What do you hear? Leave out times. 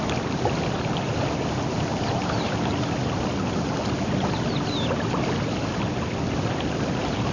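Steady rush of the River Ebro's flowing water, with faint high chirps scattered through it.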